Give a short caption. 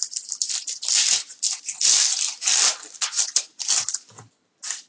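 Foil trading-card pack wrappers crinkling and tearing as packs are ripped open and handled, in quick, irregular crackles.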